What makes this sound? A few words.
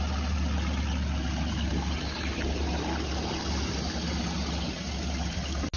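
boat engine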